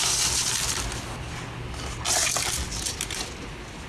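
Dyed dry rice pouring from a paper cup into a plastic tub, a faint steady hiss that trails off within the first second or so. Then a plastic toy packet is pulled out of the rice and crinkles, one short burst about two seconds in and a few light clicks after it.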